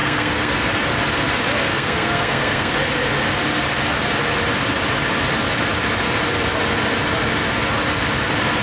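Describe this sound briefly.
Steady machinery drone of a Liebherr 500-tonne crane's engine running under load while it holds a suspended steel tank.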